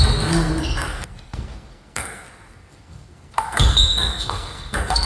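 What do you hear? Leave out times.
Table tennis rallies: the celluloid-type ball clicking off the bats and the table in quick succession.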